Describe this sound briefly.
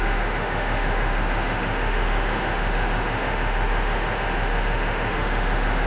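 Cummins DMF14HZ diesel engine of a KiHa 47 railcar idling steadily.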